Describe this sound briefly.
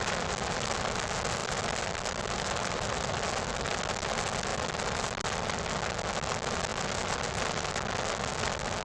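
Steady rushing wind and rolling noise of a vehicle travelling at speed, loud and unchanging.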